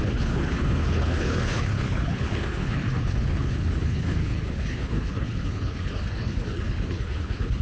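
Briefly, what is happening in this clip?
Motor scooter engines running on a busy street, a steady low rumble of traffic with one scooter close by.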